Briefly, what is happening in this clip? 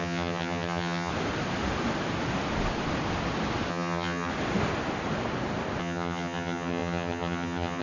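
Ocean surf breaking and washing up the beach: a steady, even rush of water.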